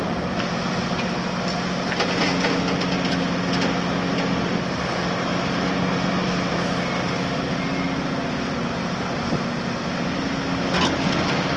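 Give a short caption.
Cat 352F demolition excavator running under load, its C13 diesel and hydraulics giving a steady hum that drops in and out, while its hydraulic crusher jaws break concrete with a few sharp cracks.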